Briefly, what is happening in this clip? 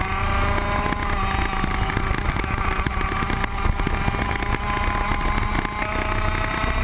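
Rotax Max 125 single-cylinder two-stroke kart engine at racing speed, heard onboard. The revs climb on each straight and drop back as the kart slows for corners, several times over.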